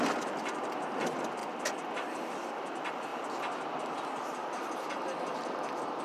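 Steady road and engine noise heard from inside a car moving at highway speed, with a couple of short sharp clicks about half a second and about one and a half seconds in.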